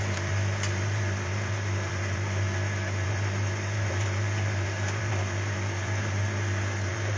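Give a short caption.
Front-loading washing machine running its wash cycle: water sloshing in the drum over a low, steady hum.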